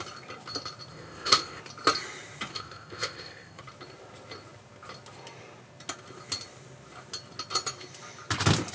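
Socket ratchet clicking in short, irregular runs as it loosens the cylinder-head bolts on an air compressor pump, with a louder metal clatter near the end.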